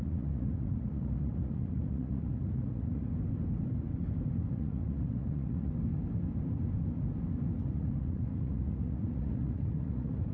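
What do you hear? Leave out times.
Airbus A319-100 engines at take-off thrust during lift-off and climb-out, heard from inside the cabin as a steady loud noise.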